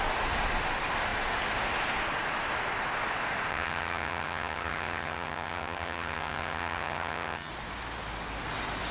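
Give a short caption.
Steady hiss of rain and of car tyres on a wet freeway, with traffic passing.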